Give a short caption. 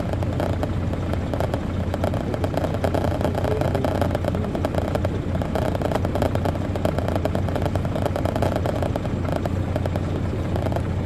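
Detroit Diesel Series 60 diesel engine of a 2002 MCI D4000 coach, heard from inside at the rear of the bus while under way: a steady low drone with rattling and clatter from the cabin.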